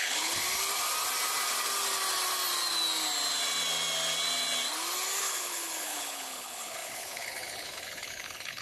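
Angle grinder with a cutting wheel starting suddenly and cutting into a car tyre, its high whine dropping in pitch as it bites into the rubber. About halfway through it is lifted off and winds down, pitch and level falling. The wheel cuts by friction, burning through the rubber.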